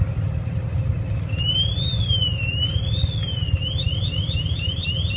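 A motorcycle alarm goes off as the parked bike is tampered with. It starts about a second in as a high tone sweeping slowly up and down twice, then switches to rapid rising chirps, about four a second. A steady low engine idle runs underneath.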